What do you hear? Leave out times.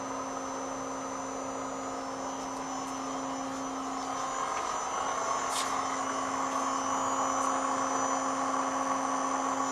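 Steady mechanical hum of shop machinery.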